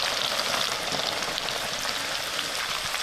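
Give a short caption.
Raw mango slices shallow-frying in hot sesame oil in an iron kadai, a dense crackling sizzle.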